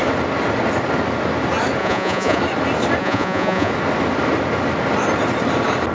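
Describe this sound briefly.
Steady cabin noise inside a Shanghai Maglev carriage running at high speed, around 380 km/h, with no wheel-on-rail clatter.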